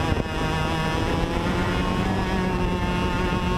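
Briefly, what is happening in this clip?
A TAG100 kart's 100cc two-stroke engine, heard from on board the kart at racing speed. Its pitch climbs along the straights and drops each time the kart slows for a corner, rising and falling several times.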